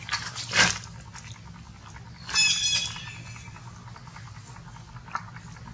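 Long-tailed macaque chewing and crunching food, with a sharp crunch just under a second in. A brief high-pitched squeal sounds about two and a half seconds in.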